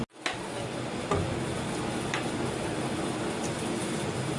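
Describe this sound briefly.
Battered chicken pieces frying in hot oil in a wok: a steady sizzle with a few sharp pops.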